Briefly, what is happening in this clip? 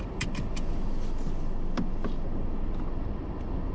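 Toyota Land Cruiser Prado in reverse, heard from inside the cabin.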